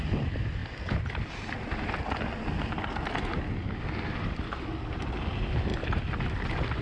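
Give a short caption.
Electric mountain bike riding down a dirt and stone trail: steady wind buffeting the camera microphone over the rumble of knobbly tyres, with frequent clicks and clatter from the bike and stones.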